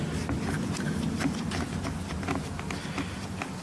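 Flathead screwdriver turning a small machine screw through a plastic latch piece into a nut, making scattered faint clicks and scrapes. A low steady hum runs underneath.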